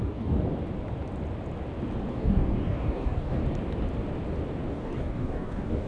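Tidewater glacier calving: ice breaking off the face and crashing into the sea, heard as a deep continuous rumble with heavier surges about half a second in and again about two and a half seconds in.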